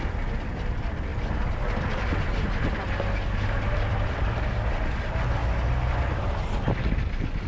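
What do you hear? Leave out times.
Safari vehicle driving, a steady engine and road rumble with wind rushing over the microphone.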